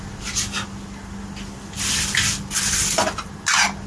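Plastic bag rustling and handling noises, then one sharp click a little before the end.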